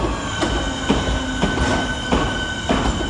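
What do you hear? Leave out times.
Southeastern Class 466 and Class 465 Networker electric multiple unit running into the platform, its wheels clicking steadily over the rail joints as it passes.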